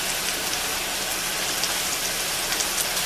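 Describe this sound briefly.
Skillet of sliced pork, bell peppers and onions sizzling steadily on a gas burner, with scattered small pops.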